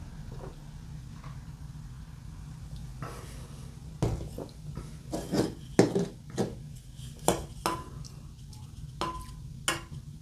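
About ten light knocks and clicks of things being set down and handled on a tabletop, bunched in the second half. A couple of them near the end ring briefly, like glass. A steady low hum runs underneath.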